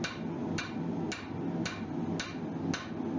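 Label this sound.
hammer on anvil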